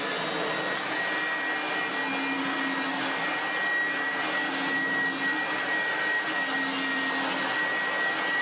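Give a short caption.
1990s Goblin Laser 2500 Plus upright vacuum cleaner running steadily with a high whine, being pushed over a carpet rug.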